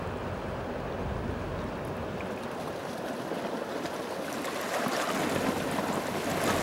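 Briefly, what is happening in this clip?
Wake waves from a passing motor yacht washing and splashing against the canal bank.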